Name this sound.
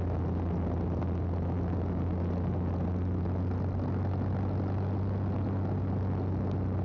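airplane engine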